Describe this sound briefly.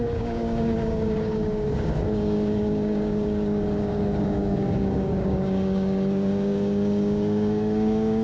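Kawasaki ZX25R's 250 cc inline four-cylinder engine running under way at fairly high revs.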